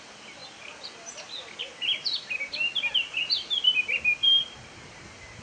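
A small songbird singing a fast run of short, high chirps and whistled notes, starting about half a second in and lasting about three and a half seconds.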